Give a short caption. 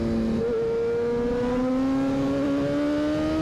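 Kawasaki ZX-10R's inline-four engine heard from on the bike while riding, its pitch climbing and falling with the throttle and dropping sharply at each gear change, several times.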